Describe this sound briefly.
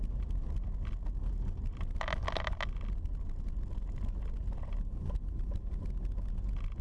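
Car driving on a dirt road, heard from inside the cabin: a steady low rumble of tyres and engine with small rattles and knocks.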